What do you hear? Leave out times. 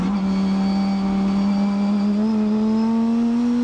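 Chrysler Viper GTS-R's V10 race engine heard from inside the cockpit on a flying lap.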